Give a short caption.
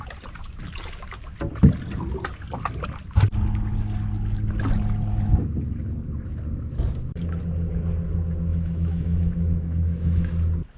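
Knocks and splashes from a paddled canoe.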